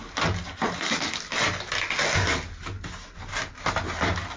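Packing tape being picked at and torn off a cardboard box by hand, in a run of short irregular rips and scrapes, with the cardboard crinkling and knocking.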